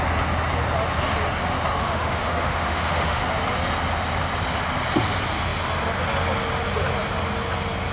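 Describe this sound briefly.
Distant road traffic heard across an open field.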